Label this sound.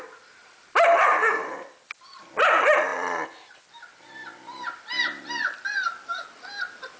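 dog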